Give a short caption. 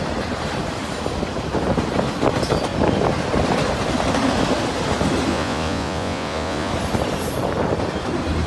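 Freight train of enclosed autorack cars rolling past close by: a steady rumble and clickety-clack of steel wheels over the rail joints.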